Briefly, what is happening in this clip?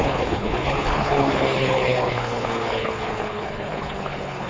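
Motorcycle engine heard onboard at track speed, its revs climbing hard on the straights and dropping away as the throttle shuts for the corners, over steady wind rush.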